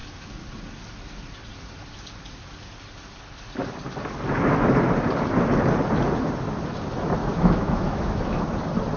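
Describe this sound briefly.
Large boxing-arena crowd noise on old film sound: a steady hiss.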